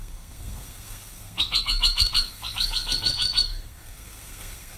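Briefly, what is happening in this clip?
Spine-tailed logrunner (Australian logrunner) calling.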